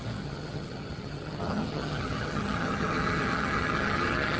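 Honda CBR150R sport motorcycle's engine running under way, with road and wind noise on the camera. The sound grows steadily louder over the second half.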